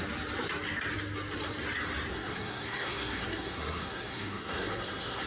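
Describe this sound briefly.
Workshop with a steady low machine hum, and a few light knocks and scrapes from a hand tool smoothing the surface of a wet clay floor stone.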